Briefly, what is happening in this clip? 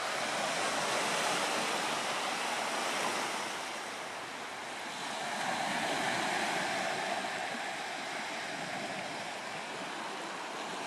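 Small sea waves washing in and breaking on a sandy shore and low rocks, a steady rushing surf.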